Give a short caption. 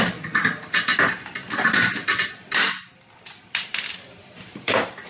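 Hand pop-rivet gun being squeezed on steel trunking: quick runs of ratcheting clicks, broken by several louder sharp snaps as the rivet mandrels break, along with metal clatter from the trunking being handled.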